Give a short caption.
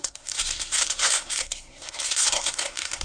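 A trading card pack's plastic foil wrapper being torn open and crinkled by hand.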